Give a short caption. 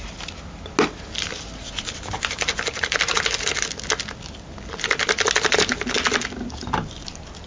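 Seasoning shaken from a shaker bottle over cut venison pieces.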